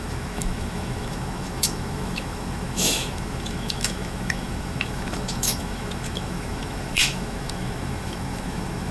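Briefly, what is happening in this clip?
Snow crab leg shells cracked and pulled apart by hand: scattered small clicks and crackles.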